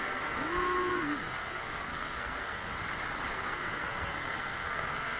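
River rapids rushing around a wooden dugout-style boat, a steady wash of white water throughout. A short held call, rising, steady, then falling, sounds once about half a second in.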